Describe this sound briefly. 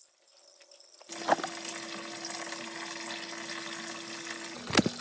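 Water running and trickling through the PVC grow channels of a homemade hydroponic system, over a steady hum from the system's pump.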